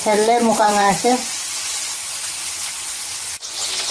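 Small whole fish frying in hot oil in a wok: a steady sizzle. A person's voice runs over it for about the first second, and the sizzle drops out briefly near the end.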